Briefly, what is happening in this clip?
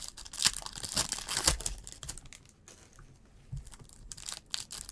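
A foil trading card pack wrapper being torn open and crinkled by hand. It comes in three spells of tearing and crackling, with quieter rustling between them.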